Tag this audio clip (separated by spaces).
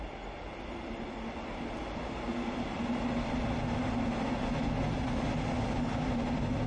Berlin bridge rail rail-road rail-way railway rumble rumbling S-Bahn train trains vibrations